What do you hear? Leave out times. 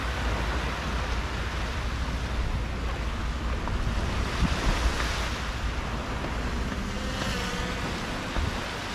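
Small waves washing up on a soft sand beach, a steady hiss of surf that swells a little as each wave comes in.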